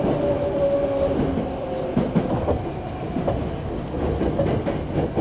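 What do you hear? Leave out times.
Hankyu Kyoto Line electric train running: steady rumble of the wheels on the rails with clickety-clack rail-joint clicks.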